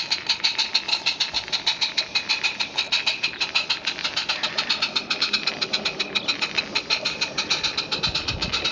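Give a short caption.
Small live-steam garden-railway locomotive chuffing steadily, with rapid, even exhaust beats as it hauls its coaches along the track.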